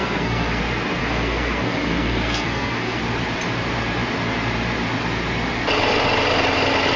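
Milling machine running, a steady motor hum and whir. About five and a half seconds in it turns louder and adds steady higher whining tones.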